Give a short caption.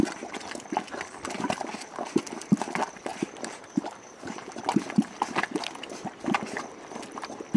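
Boiling mud pot bubbling: thick grey mud bursting in a steady, irregular run of short wet plops and pops as hot gas breaks through the surface.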